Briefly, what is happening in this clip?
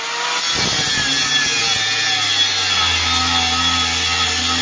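Handheld angle grinder with an abrasive disc cutting through a steel lawnmower blade: a continuous high motor whine over a harsh grinding rasp, its pitch wavering as the disc bites.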